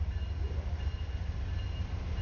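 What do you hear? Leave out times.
Amtrak P42DC diesel locomotive running as it pulls slowly in, its engine a steady low drone.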